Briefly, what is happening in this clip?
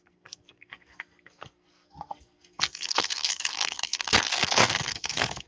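Foil trading-card pack wrapper being crinkled and torn open.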